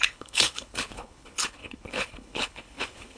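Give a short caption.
Close-miked mouth sounds of a man eating rice and curry by hand: steady chewing with many quick, sharp, crunchy clicks, including bites of raw cucumber.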